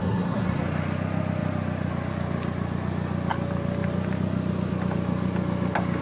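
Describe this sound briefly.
Lancia Delta HF Integrale Evo II's turbocharged four-cylinder engine idling steadily.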